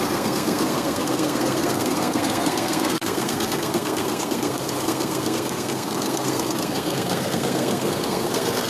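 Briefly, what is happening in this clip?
Combine harvester running steadily while cutting rice paddy, heard from on the machine.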